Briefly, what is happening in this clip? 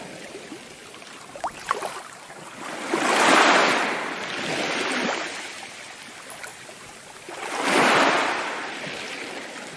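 Sea waves washing in on a shore.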